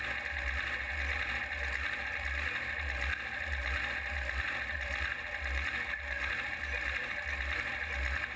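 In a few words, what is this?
race car engine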